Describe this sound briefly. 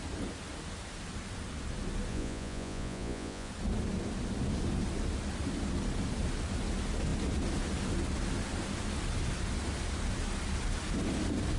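Thunderstorm: long, deep rolls of thunder over a steady hiss of rain.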